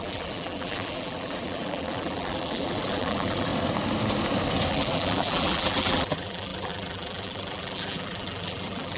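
Toyota Hilux pickup truck approaching slowly on a dirt road, its engine and tyres growing steadily louder before the sound cuts off abruptly about five and a half seconds in. Quieter handling sounds follow, with a thump near the end.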